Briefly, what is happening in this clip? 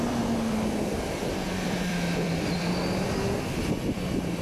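Kawasaki Z1000SX's inline-four engine under way with heavy wind rush.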